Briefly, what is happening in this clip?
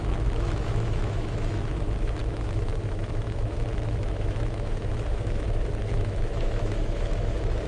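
Heavy rain falling steadily.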